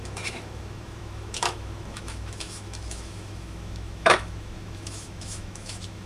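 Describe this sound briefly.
Kitchen knife cutting vegetables on a plastic cutting board: about a dozen scattered, irregular taps and clicks with quiet stretches between.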